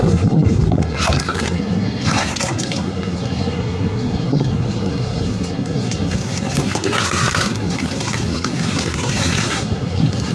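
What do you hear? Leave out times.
Hands crumbling and squeezing chunks of wet sand-cement mix in water in a plastic tub: continuous sloshing, splashing and trickling.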